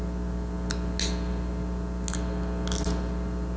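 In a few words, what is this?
crab shell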